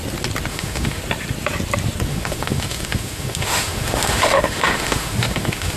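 Wood campfire crackling, with sharp irregular pops and snaps throughout. A brief burst of handling noise comes about three and a half seconds in.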